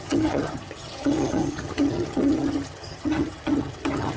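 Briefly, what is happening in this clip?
Plastic spatula stirring thick tomato sauce with sardines in a non-stick wok: wet sloshing with light scrapes and taps against the pan.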